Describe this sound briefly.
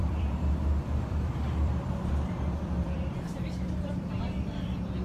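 Inside a moving city bus.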